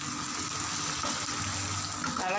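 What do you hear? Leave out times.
Egg masala gravy simmering in a pan with a steady low hiss, while a spatula is worked through it, with a few light taps against the pan.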